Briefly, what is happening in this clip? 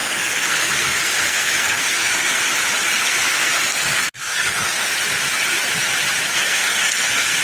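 Heavy rain pouring down steadily.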